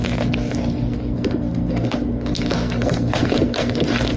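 Scissors cutting open a padded bubble mailer, with crinkling of the envelope and a scatter of small sharp snips and clicks.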